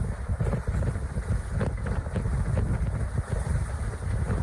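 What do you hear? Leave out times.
Running noise of a moving passenger train heard from an open window: a loud, steady rush of wind buffeting the microphone over the rumble of the coaches on the track.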